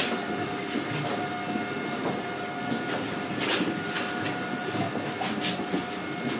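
Steady rumbling background with a faint held hum, broken by a few sharp knocks, about once near the start and twice about three and a half seconds in.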